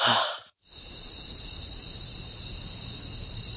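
A person's breathy sigh, about half a second long. After a brief gap, a steady high insect chirring begins and carries on.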